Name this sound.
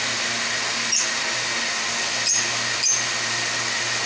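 motor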